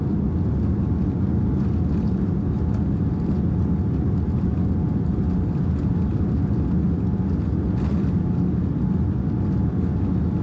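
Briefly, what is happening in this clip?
Cabin noise of a Boeing 787-9 on its takeoff roll and liftoff.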